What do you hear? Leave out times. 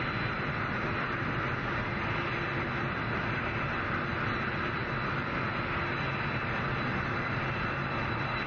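Boeing VC-25A (Air Force One, a modified 747-200B) taxiing, its four General Electric CF6 turbofan engines running at taxi power: a steady jet rush with a high whine over it.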